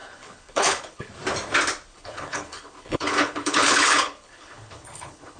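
Rummaging in a metal tool chest drawer: the drawer sliding and hand tools clattering in a few separate bursts, the loudest and longest, about a second of rattling, around three to four seconds in.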